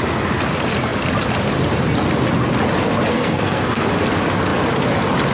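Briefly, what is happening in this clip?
River water lapping.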